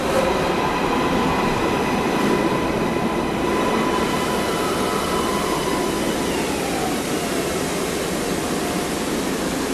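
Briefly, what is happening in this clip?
MARTA rapid-transit train pulling into the station and braking to a stop, with wheel and rail noise. Its motors give off a whine of several tones that falls steadily in pitch as the train slows.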